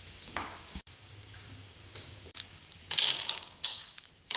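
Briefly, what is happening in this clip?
A young goat eating dry feed pellets from a metal bowl: many short crunching clicks.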